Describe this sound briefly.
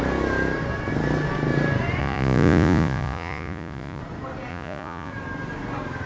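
Busy street.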